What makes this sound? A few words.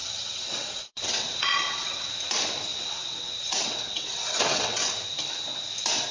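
spatula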